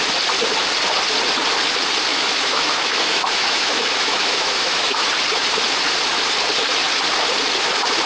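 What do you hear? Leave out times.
Creek water rushing steadily over rocks, an even, unbroken hiss of flowing water with a few faint clicks scattered through it.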